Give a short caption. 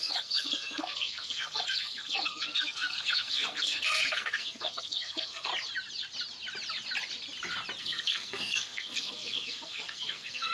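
Flock of native chickens feeding.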